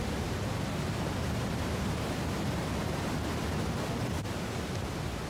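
Steady rush of mountain stream water, an even hiss with no rhythm, broken by one brief click about three-quarters of the way through.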